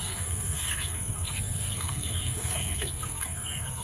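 Birds chirping faintly in short, scattered calls over a low rumble and a steady high whine, with one sharp click at the very end.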